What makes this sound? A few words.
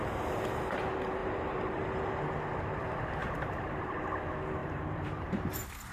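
vehicle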